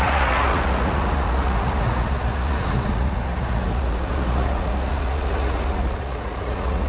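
Steady road noise and low hum of a car being driven, with a brief swell of tyre hiss as an oncoming Mercedes-Benz SUV passes close by right at the start.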